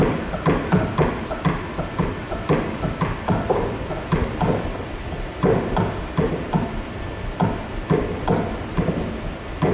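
Hydraulic hand pump being worked to build pressure in the tensioning tool, giving a steady run of irregular clicks and knocks, about two to three a second, some in quick pairs.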